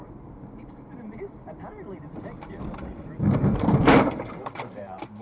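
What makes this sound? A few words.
car crash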